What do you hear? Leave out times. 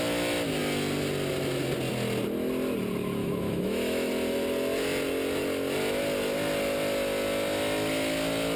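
Street stock race car engine heard from inside the car at racing speed.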